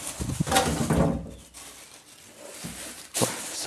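Clear plastic wrapping rustling and crinkling as it is pulled off a PC case, loudest in the first second and a half, then a single sharp click near the end.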